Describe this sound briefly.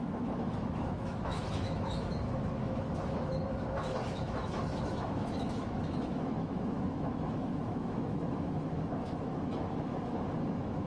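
Tram running along the track: a steady rumble of wheels on rails.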